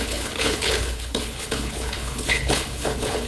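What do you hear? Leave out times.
Boar-bristle shaving brush working thick shaving-soap lather over stubbled cheeks and neck, a continuous wet, scratchy crackle of bristles scrubbing on skin.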